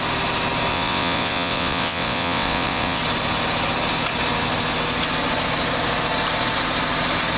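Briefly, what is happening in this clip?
Concrete mixer truck's diesel engine running steadily at a constant speed, turning the drum while it discharges concrete down the chute.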